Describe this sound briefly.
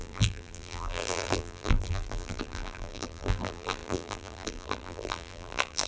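Close-miked wet eating sounds: fingers squishing and mixing rice with curry gravy on a plate, and chewing, heard as many irregular sharp clicks and squelches.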